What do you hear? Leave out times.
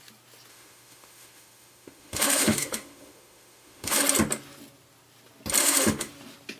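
Sewing machine stitching in short bursts, about twenty of them, stopping and starting as small fabric pieces are guided and turned under the presser foot.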